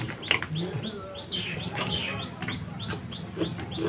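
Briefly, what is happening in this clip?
Close-up crunching and chewing of puffed rice (muri) eaten by hand, many short crisp crackles, with birds chirping in the background.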